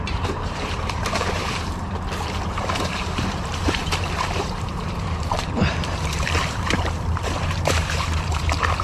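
Hooked bass splashing and thrashing at the surface of a weedy pond close to the bank as it is fought in: repeated short splashes over a steady low rumble.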